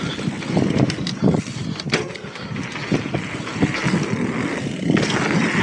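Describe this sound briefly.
Mountain bike ridden fast down a dirt trail: wind rushing over the microphone and tyres rolling on dirt.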